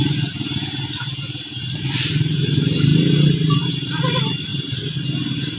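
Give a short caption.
Etawah crossbreed goats calling.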